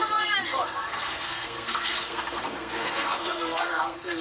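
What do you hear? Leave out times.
Water sloshing and splashing in a stunt tank as contestants climb out, under a voice from the played TV clip.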